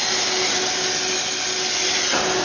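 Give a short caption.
Koike Aronson CNC plasma cutter cutting holes in steel plate: a loud, steady hiss of the plasma arc and air over a constant hum.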